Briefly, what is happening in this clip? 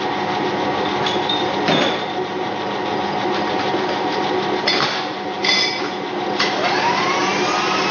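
A workshop machine motor running with a steady hum.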